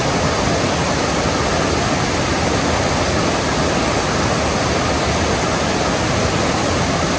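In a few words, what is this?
noise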